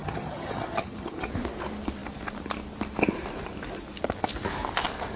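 Close-up mouth sounds of a person chewing pizza, with many small wet clicks and smacks. A bite into a pizza slice near the end gives one louder, sharper sound.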